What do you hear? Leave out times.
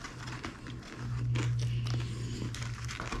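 Close-up eating sounds: biting and chewing crispy fried chicken wings, with small crunches, crackles and clicks scattered throughout.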